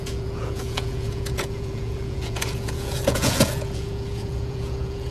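Car idling at a standstill, heard from inside the cabin: a steady low rumble with a steady hum over it. A few light clicks, and a short louder scuffing noise about three and a half seconds in.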